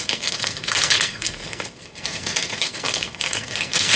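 A plastic candy wrapper crinkling as it is torn open by hand, in irregular crackly rustles that are loudest near the end.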